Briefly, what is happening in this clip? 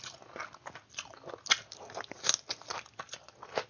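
A person eating chicken and mutton biryani by hand, chewing close to the microphone.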